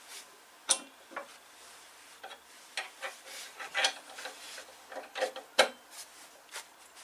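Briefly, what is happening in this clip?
Irregular light metal clicks, taps and short scrapes from handling the lathe's tool rest and clamp.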